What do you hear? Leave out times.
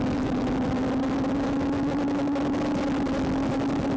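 Small FPV quadcopter's electric motors and propellers whining steadily, heard from the camera mounted on the drone.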